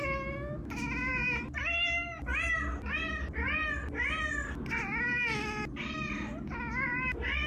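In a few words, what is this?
cat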